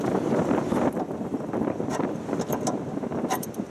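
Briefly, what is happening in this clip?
Hand work on a bus's air brake valve fittings.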